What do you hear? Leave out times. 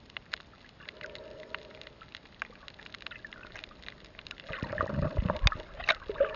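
Underwater sound of shallow reef water moving around the camera: muffled surges swell up several times, with scattered sharp clicks and a steady faint hum beneath.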